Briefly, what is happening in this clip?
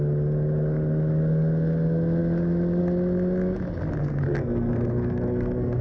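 Small car's engine heard from inside the cabin while driven hard on a race track. It pulls up through the revs and drops suddenly in pitch at the gear changes.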